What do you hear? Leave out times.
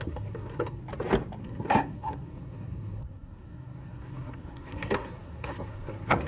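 Hard plastic clicks, knocks and scrapes as a Keurig K-Classic B40 coffee maker's outer casing is pulled downward, slid off the machine and set down. The knocks are irregular and scattered, over a steady low hum.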